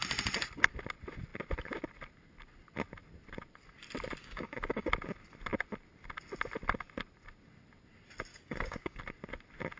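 Footsteps on dry grass and dirt with gear rustling and rattling, in uneven bursts, as the player moves with the camera.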